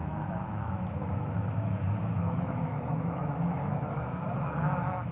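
Stock car engines running in the pits, a steady low drone, with people talking in the background.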